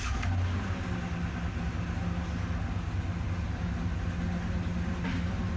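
A 2014 Ford F-250 Super Duty's 6.2-litre V8 fires up at the start and runs at a fast idle, heard from inside the cab. It runs rough with a serious knocking noise under the hood, the sign of a multiple-cylinder misfire that was traced to a broken exhaust valve spring.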